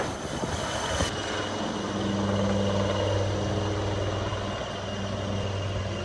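Helicopter flying away overhead: a steady rotor and engine drone with a low hum. A high hiss drops out about a second in.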